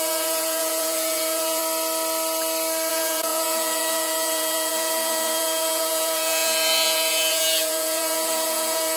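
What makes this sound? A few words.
machine hum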